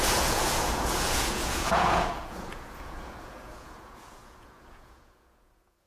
1965 Main Street, VIVO Media Arts Centre, Preparing the Gallery
Preparing the small gallery at VIVO. Recorded from the large studio, facing Main Street